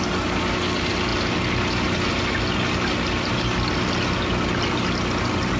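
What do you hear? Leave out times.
Aquarium water trickling and bubbling, with many fine ticks, over a steady low hum.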